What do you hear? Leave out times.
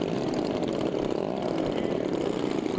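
Several large-scale RC warbird model engines running together, their pitch rising and falling as they rev up and down.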